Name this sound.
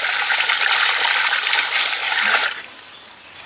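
knife chopping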